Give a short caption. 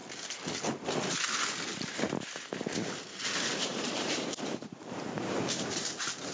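Aluminium foil crinkling and rustling in irregular bursts as a boned leg of lamb coated in spice paste is rubbed, lifted and turned over on it.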